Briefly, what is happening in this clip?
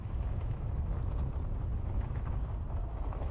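Mountain bike rattling and knocking steadily as it rides down a rough, rocky trail strewn with dry leaves, with tyres crunching over the ground and wind rushing on the microphone.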